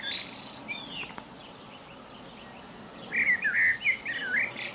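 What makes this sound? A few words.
songbird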